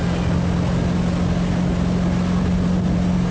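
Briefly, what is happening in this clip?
Motorboat engine running steadily under load while towing a tube, over the rush of water and spray from the wake.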